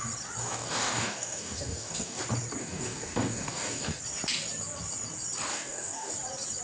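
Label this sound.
rooster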